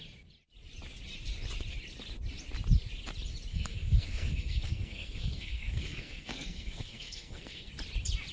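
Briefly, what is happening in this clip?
Many small birds chirping continuously in dry scrub forest, a dense high twittering chorus.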